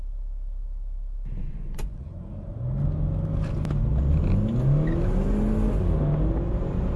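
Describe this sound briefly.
Car engine heard from inside the cabin during a full-throttle 0–100 km/h run.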